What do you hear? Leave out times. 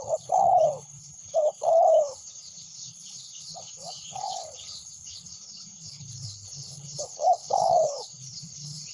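Spotted dove cooing.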